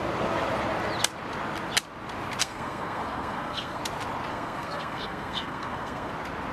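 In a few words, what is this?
outdoor ambience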